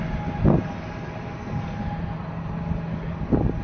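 John Deere 6215R tractor's six-cylinder diesel running steadily while turning on the headland with its six-furrow reversible plough lifted. Wind buffets the microphone twice, about half a second in and near the end.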